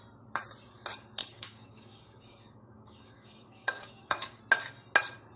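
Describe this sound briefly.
A spoon clinking and scraping against bowls while food is scooped.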